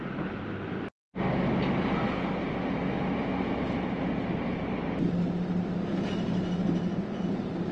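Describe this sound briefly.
Route bus on the move, heard from inside the cabin: a steady engine drone with road noise.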